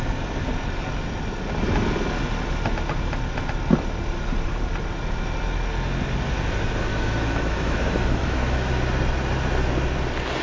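Ford Bronco driving slowly along a dirt and rock trail: a steady low engine drone with tyre and body noise, and one sharp knock about three and a half seconds in. Near the end the drone drops away and wind on the microphone and crackling gravel under the tyres take over.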